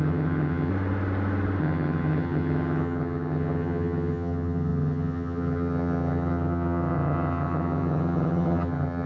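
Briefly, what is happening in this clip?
Volvo S60R's turbocharged inline-five on a catless 3-inch straight-pipe exhaust with a Borla XR-1 muffler, heard from the back of the car while it accelerates.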